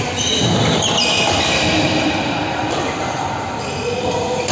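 Badminton rally: rackets striking the shuttlecock in several sharp hits, the clearest near the end, with short squeaks of shoes on the court floor.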